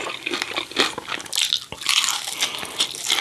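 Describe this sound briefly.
Close-up chewing of crispy fried chicken and fried fish.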